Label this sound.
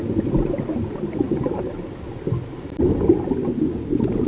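scuba bubbles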